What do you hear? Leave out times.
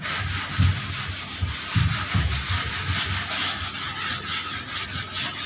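Whiteboard duster rubbing back and forth across a whiteboard, wiping off the writing.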